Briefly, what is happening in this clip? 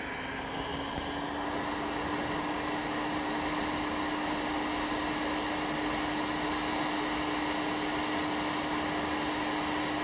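Hot air rework station blowing a steady rush of air.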